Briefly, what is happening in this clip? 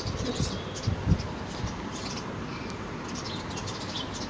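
Small birds chirping in the background: many short, high chirps come and go throughout, with soft low bumps now and then.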